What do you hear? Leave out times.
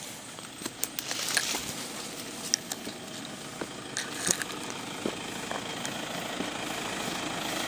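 A motor engine running steadily, growing louder through the stretch as it is approached. Scattered footsteps and rustling through brush sound over it.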